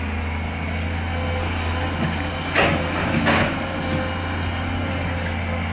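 Long-reach hydraulic excavator's diesel engine running steadily with a thin steady whine above the low drone. Two sharp knocks come a little past the middle, about three quarters of a second apart, as the bucket works at a stump.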